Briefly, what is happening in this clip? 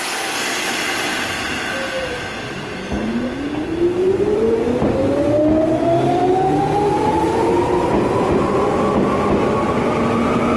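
Tokyu 8500 series electric train pulling out of a station.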